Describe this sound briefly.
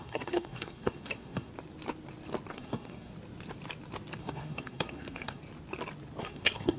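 A person chewing mouthfuls of food close to the microphone: wet mouth smacks and crunching bites, many short clicks scattered irregularly throughout.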